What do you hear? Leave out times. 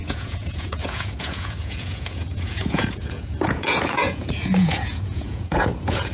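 Glass bowl scooping pomegranate arils out of a plastic colander: a steady run of clinks and knocks of glass on plastic, with the arils shifting.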